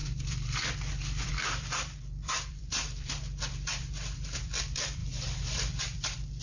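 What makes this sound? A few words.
plastic sheeting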